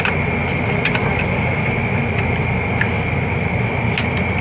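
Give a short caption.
Steady workshop background noise with a constant high-pitched whine, and half a dozen short, sharp clicks spread through it.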